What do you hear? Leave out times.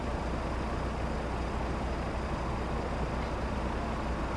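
Steady rumble of idling road vehicles queued at a closed level crossing, with no train passing.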